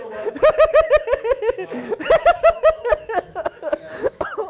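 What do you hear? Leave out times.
Hard, helpless laughter in fast repeated ha-ha pulses.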